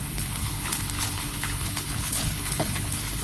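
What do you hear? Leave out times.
A pancake frying in oil in a pan: a steady sizzle with scattered faint crackles and pops.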